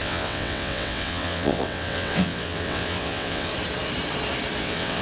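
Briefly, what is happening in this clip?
Shengong MJY142U-35 multi rip saw running and ripping squared logs: a steady whirring hiss with an even motor hum.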